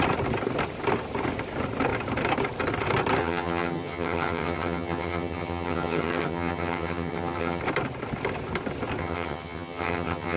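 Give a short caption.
Noise of a bike ride: a steady rush thick with rapid small clicks and rattles.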